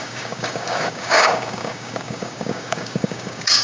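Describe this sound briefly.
A cat rubbing against the phone, its fur brushing and rustling over the microphone.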